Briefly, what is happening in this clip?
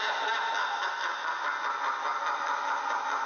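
A long, drawn-out laugh.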